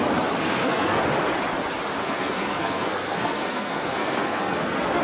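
Ocean waves washing over a rocky shore: a steady rush of surf that swells gently.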